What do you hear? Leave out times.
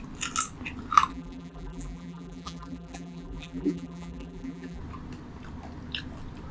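Close-miked chewing as a man eats mutton curry by hand.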